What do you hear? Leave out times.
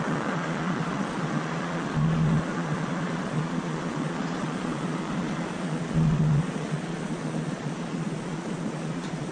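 Steady faint background hiss.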